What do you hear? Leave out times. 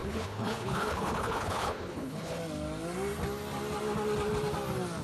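Race-car engines revving hard, rising and falling in pitch again and again, as a 2JZ inline-six-swapped Nissan 240SX spins its rear tyres in a burnout.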